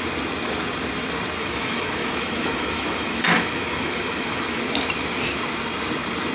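Steady low kitchen background hiss, with one sharp metallic knock on a cooking pot about three and a half seconds in and two faint ticks a second and a half later.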